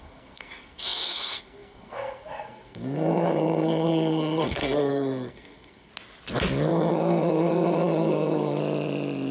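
Tabby kitten with a paper toy in its mouth: a short hiss about half a second in, then two long, low growls of two to three seconds each.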